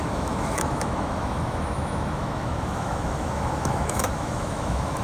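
Steady low rumble of vehicle and traffic noise at a gas pump, with a few short sharp clicks as a card is pushed into the pump's chip reader.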